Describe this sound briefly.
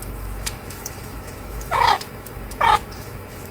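Baby meerkat eating soup from a bowl.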